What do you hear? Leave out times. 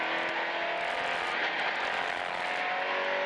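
Ford Escort Mk2 rally car's Millington four-cylinder engine heard from inside the cabin, accelerating along a straight.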